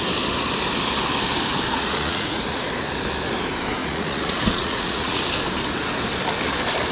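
Steady rushing of water spilling over a low concrete dam, with a single short knock about four seconds in.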